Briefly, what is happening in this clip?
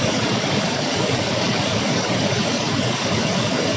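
Waterfall rushing: an even, unbroken hiss of falling water.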